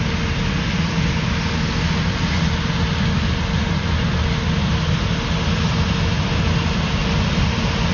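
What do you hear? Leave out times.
John Deere S670 combine running steadily as it harvests dry black beans, a continuous low engine and threshing hum with a steady tone in it, growing slightly louder as the machine comes closer.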